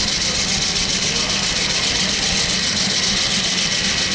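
A steady engine running at an even pace, unchanging throughout, with a strong hiss over it.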